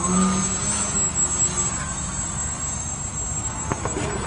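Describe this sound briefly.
Brushless electric motor and propeller of a small foam delta-wing RC plane whining in flight.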